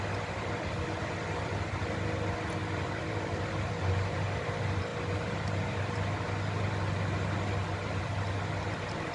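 A steady machine hum with a constant low drone, and a single sharp click near the end.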